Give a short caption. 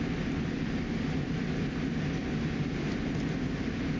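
Steady cabin noise inside a Boeing 787-8 airliner taxiing after landing: a low, even rumble from the engines at taxi power and the rolling aircraft, with a thin steady hum running through it.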